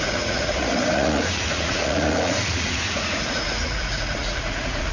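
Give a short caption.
Toyota AE86's 4A-G four-cylinder engine idling steadily.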